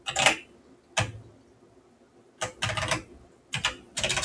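Computer keyboard typing: short, irregular clusters of keystrokes with pauses between them, as text is edited in a terminal editor.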